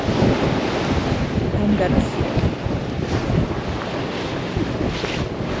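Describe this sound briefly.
Wind buffeting the microphone on the deck of a sailing yacht under way, over the steady rush of sea water along the hull, rising and falling in gusts.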